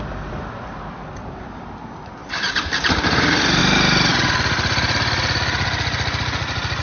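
A 2018 BMW G 310 GS's single-cylinder engine is started about two and a half seconds in: a short whine from the electric starter, then the engine catches at once. It rises briefly, then settles to a steady, evenly pulsing idle.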